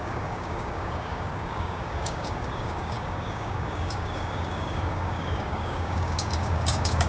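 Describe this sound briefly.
Wire stripper clicking as it strips insulation off thin wires.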